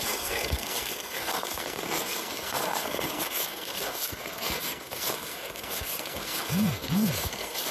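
Crunching and crackling of footsteps on snow mixed with rustling, with two short low hums close together about six and a half seconds in, each rising then falling in pitch.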